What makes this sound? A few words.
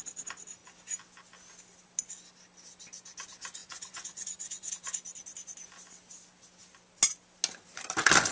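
rotary tool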